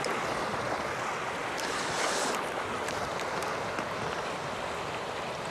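Small waves washing against a rocky shoreline, a steady wash with scattered short splashes and clicks, with some wind on the microphone.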